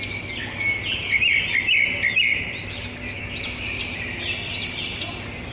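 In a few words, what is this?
bird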